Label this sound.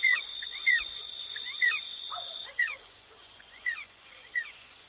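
animal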